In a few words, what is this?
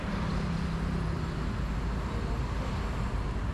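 traffic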